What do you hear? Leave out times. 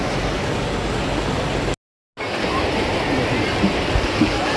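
Steady rain falling, a continuous hiss.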